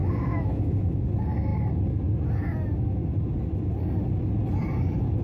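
Airliner cabin noise at a window seat over the wing: a loud, steady rumble of jet engine and airflow. A baby cries in short wails four or five times over it.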